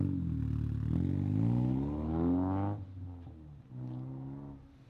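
Straight-piped Mazda Miata's four-cylinder engine revving up as the car pulls away, rising in pitch for about two and a half seconds. It drops off sharply at a gear change, then makes a second, shorter pull that fades as the car drives off.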